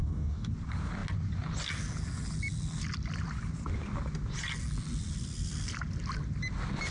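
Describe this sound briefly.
Kayak moving slowly on calm water.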